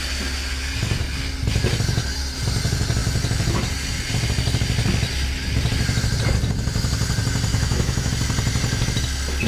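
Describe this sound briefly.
Mini excavator's diesel engine running steadily under load as it lifts a cut concrete pile head up off its reinforcing bars.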